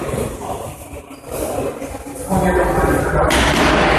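Indistinct voices in a sports hall, getting busier about two and a half seconds in, with a sudden sharp sound about half a second before the end.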